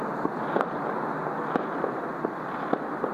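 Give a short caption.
Fireworks display: a dense, continuous barrage of bangs and crackling.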